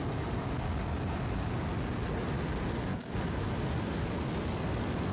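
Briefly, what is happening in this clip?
Starship SN8's Raptor rocket engines firing during the flip and landing burn: a steady, rushing rumble.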